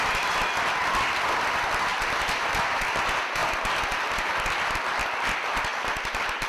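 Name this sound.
audience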